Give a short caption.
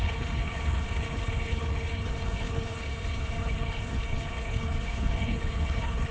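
Wind buffeting the microphone of an onboard camera on a Multiplex Easy Star RC plane in flight.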